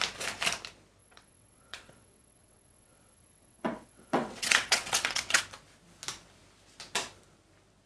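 Plastic bag crinkling and rustling as it is opened and a brushless drone motor is taken out, in two spells with a pause between, mixed with a few light clicks and knocks as the motor and bag are set down on a wooden table.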